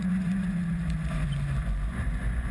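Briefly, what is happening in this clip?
Caterham R300 Superlight's Ford Duratec four-cylinder engine at race pace, heard onboard the open car. The revs climb and drop again and again through gear changes and corners, over a steady rush of wind and spray noise.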